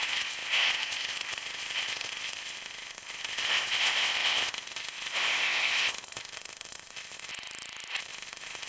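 Rapid, machine-driven hammering of a pneumatic air hammer with a punch bit striking steel, with louder stretches about half a second in, around three and a half to four and a half seconds in, and around five and a half seconds in.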